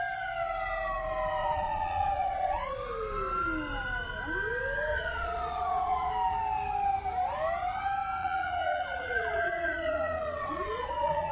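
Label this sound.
siren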